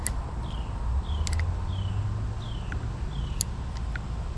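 Steady low rumble of highway traffic, with a bird repeating a short chirp that falls in pitch, five times at even spacing, and a few sharp clicks.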